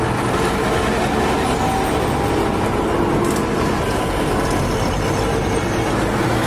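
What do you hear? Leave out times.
Busy street traffic, with engines running under a steady rumble.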